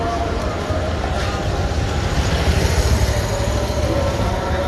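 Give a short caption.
City street ambience: a steady low rumble of traffic and engines, with faint held hums drifting over it.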